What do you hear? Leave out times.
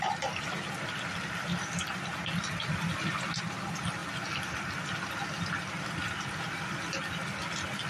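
Thickened braising sauce of beef ribs simmering in a frying pan.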